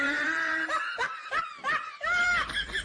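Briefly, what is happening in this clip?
Laughter.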